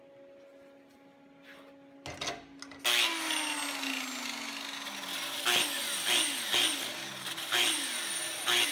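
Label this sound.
welding arc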